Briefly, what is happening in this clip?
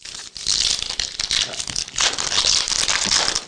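A foil trading-card pack wrapper being torn open and crinkled.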